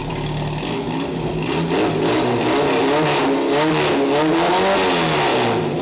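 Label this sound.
engine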